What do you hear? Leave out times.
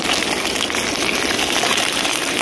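Thin-sliced potatoes shallow-frying in hot oil in a small camping frying pan, making homemade crisps: a steady sizzle dotted with many small crackles and pops.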